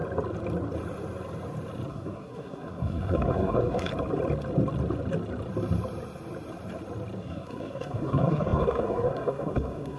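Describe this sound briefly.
Scuba diver breathing through a regulator underwater: a short, high hiss on each inhale.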